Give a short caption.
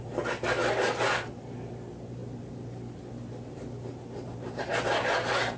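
Kitchen knife slicing through raw chicken breast on a plastic cutting board.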